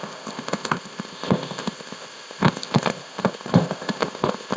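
Stylus tapping and clicking against a tablet's glass screen while handwriting: about nine sharp, irregularly spaced clicks.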